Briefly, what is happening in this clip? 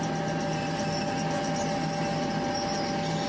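CFS Koppens PRM 900 M flour-coating (breading) machine running, its wire-mesh conveyor belt moving: a steady mechanical hum with a constant higher whine over it.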